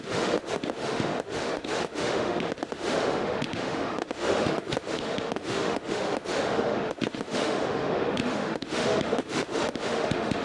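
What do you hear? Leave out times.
Aerial fireworks going off in a dense barrage.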